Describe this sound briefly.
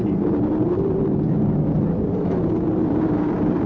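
Police cruiser's engine and tyre noise at highway speed, heard from inside the cabin, with the engine note shifting in pitch as the car gathers speed.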